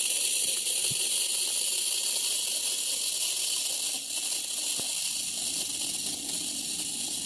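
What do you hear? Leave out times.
Prewar Gescha tin clockwork sparking airplane running under its own spring: the clockwork motor whirring and the sparking mechanism scraping with a steady hiss, over the rumble of its wheels on a wooden floor. It grows gradually fainter as the toy rolls away and the spring runs down.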